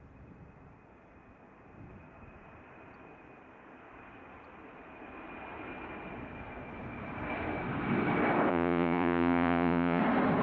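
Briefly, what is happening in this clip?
Airbus A300-600ST Beluga's two General Electric CF6-80C2 turbofan engines at takeoff power as the jet lifts off and climbs away.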